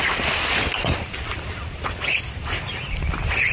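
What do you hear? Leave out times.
Footsteps of someone walking, with irregular short steps, over a steady, rapidly pulsing chirp of insects that runs throughout.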